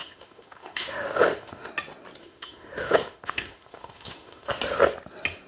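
Eating sounds: chicken being bitten and chewed off the bone, with a metal spoon clinking and scraping against a glass dish, in several separate irregular bursts.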